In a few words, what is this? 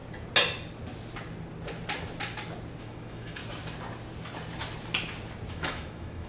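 fork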